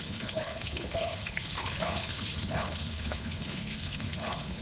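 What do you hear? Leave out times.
Whole fish frying in hot oil in a wok, a steady sizzle.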